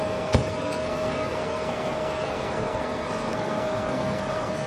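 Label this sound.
vehicle engine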